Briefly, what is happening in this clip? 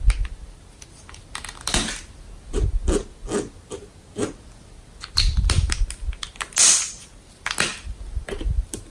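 Handling sounds from decorating slime in a glass tray with small plastic tubes and applicators. Scattered clicks and taps come throughout.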